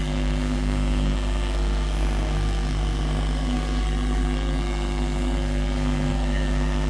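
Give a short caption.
Steady electrical mains hum, a low buzz with a stack of evenly spaced overtones that stays unchanged throughout.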